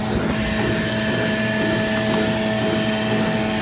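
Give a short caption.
Dairy barn's misting cooling system running: a steady mechanical hum holding several constant tones.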